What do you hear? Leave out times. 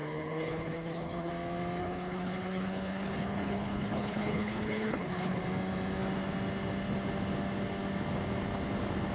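BMW S1000RR inline-four sportbike engine under way.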